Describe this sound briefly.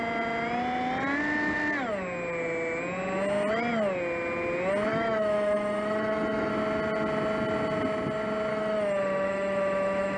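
Electric motor and propeller of an FPV flying wing, heard close up through the onboard camera: a loud, steady whine with many harmonics.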